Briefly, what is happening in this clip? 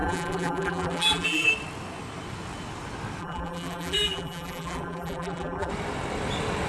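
Busy city street traffic of auto-rickshaws, motorcycles and buses, a steady din of engines with vehicle horns tooting many times throughout, and background voices.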